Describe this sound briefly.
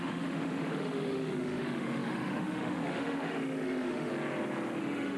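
A group of NASCAR Winston Cup stock cars' V8 engines running past together. Several overlapping engine notes fall slowly in pitch as the cars go by.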